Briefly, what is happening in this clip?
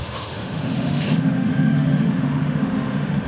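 Freight train of double-stack intermodal container cars rolling through a level crossing with a steady low rumble.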